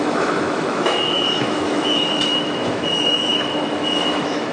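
Saloon doors of a CRRC Changchun-built metro car unlocking with a click and sliding open with a short hiss. The door chime then beeps a high, steady tone about once a second, four times. A steady low hum from the train runs underneath.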